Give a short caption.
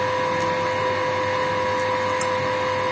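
A steady mid-pitched electrical hum, with a few faint light clicks over it.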